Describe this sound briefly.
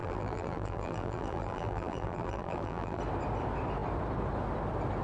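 Flock of Eurasian oystercatchers calling, a quick run of short, high piping notes repeated over and over, over a steady rushing background.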